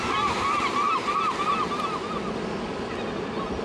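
Lesser black-backed gulls calling: a rapid run of short yelping calls, about four or five a second, that tails off after about two and a half seconds, over a steady hiss.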